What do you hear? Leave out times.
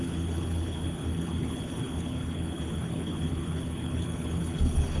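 Dover hydraulic elevator car travelling up, a steady low hum throughout.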